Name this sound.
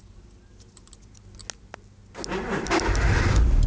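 boat engine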